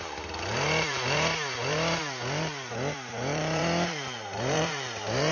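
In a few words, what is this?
chainsaw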